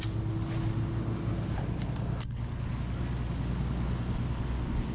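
A steady low engine rumble, like a nearby motor vehicle running. It is broken by two sharp clicks, one just after the start and a louder one about halfway through.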